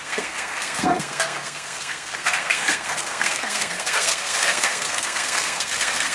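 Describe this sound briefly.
Aluminium foil crinkling and rustling as hands pack meat into it and fold it over, with birds calling in the background.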